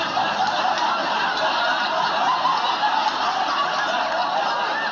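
A studio audience laughing, many voices together, at an even level throughout.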